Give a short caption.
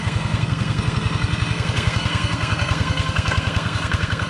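Kubota two-wheel hand tractor's single-cylinder diesel engine running steadily under load while plowing a flooded rice paddy.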